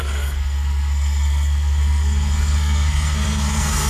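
A vehicle engine running with a steady, low hum that comes in abruptly right at the start and holds level.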